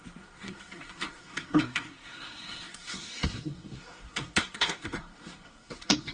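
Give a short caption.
Screws being taken out of a 1990s Select by Qupix car amplifier's metal case so the cover can come off: scattered clicks, taps and handling knocks.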